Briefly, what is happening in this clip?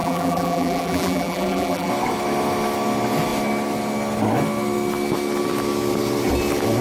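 Monoprice Select Plus 3D printer running a print.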